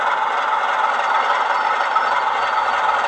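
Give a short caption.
Bachmann Class 47 model locomotive's Coastal DCC sound decoder playing a Class 47 diesel engine sound through two 20x20x7 mm megabass speakers as the loco runs under power.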